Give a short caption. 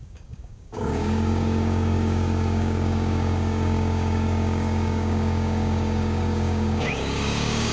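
A few light clicks and knocks.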